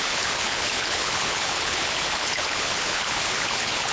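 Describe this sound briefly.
Small woodland stream trickling and babbling over rocks, faint and steady, with scattered small plinks of water.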